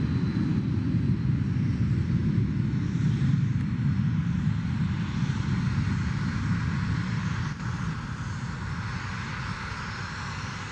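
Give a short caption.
The twin Pratt & Whitney PW617F turbofans of an Embraer Phenom 100 business jet running at takeoff power through the takeoff roll, liftoff and climb-out.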